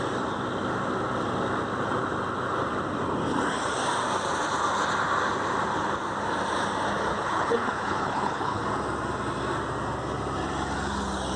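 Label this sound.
van engine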